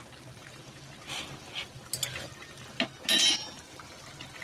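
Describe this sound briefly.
Pot of cabbage soup simmering on the stove, a steady bubbling hiss. A few sharp clicks break in.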